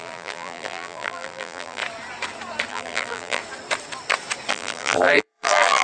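A runner's footfalls on a gravel path, about two to three steps a second, with faint spectators' voices behind. Near the end a loud shout comes in, then the sound cuts off for a moment.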